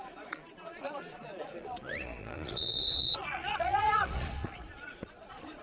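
A referee's whistle gives one short, high, steady blast about three seconds in, the loudest sound here, amid players shouting on the pitch; one man's loud call follows right after the whistle.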